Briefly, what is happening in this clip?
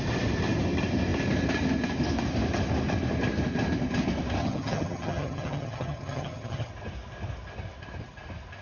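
Freight train of covered sliding-wall wagons rolling past, wheels clacking over the rail joints, with a thin, steady high squeal at times.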